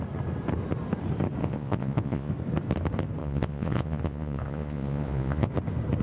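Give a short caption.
Fireworks display heard from a distance: many sharp bangs and crackles over a steady low rumble of wind on the microphone.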